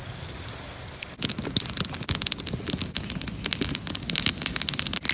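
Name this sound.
pepper mill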